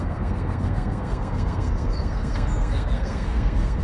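Cloth rubbing linseed oil into a weathered wooden tabletop, over a steady low rumble. A bird chirps a few times about two to three seconds in.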